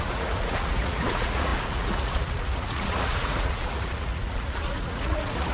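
Wind buffeting the microphone with a steady low rumble, over sea water washing and splashing against shoreline rocks.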